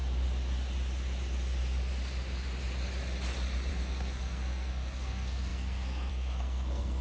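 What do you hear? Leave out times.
City road traffic: cars passing on a street, a steady hum of engines and tyres over a deep low rumble, swelling a little as vehicles go by.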